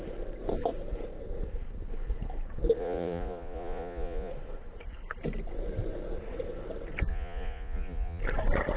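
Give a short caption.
Muffled underwater sound through a waterproof camera housing while a boat's hull bottom is scrubbed.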